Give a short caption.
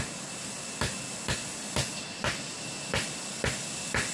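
A hand blade chopping at a pole on the ground.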